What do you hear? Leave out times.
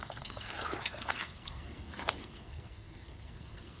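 Irregular rustling, snapping and wet squelching as lasia plants are pulled by hand from muddy, waterlogged ground, with water trickling and splashing.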